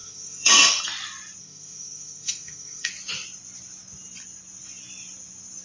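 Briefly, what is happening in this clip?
Kitchen utensils knocking and clinking on a wooden rolling board as a bowl and a small lid are used to cut doughnut rings from rolled dough.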